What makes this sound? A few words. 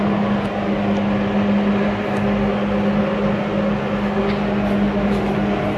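machine hum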